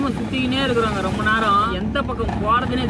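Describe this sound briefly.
A man talking inside the cab of a Tata Ace mini-truck, his voice the loudest sound, over the steady hum of the truck running on the road.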